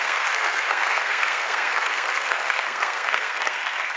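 Audience applauding steadily and loudly in a theatre, the clapping dying away near the end.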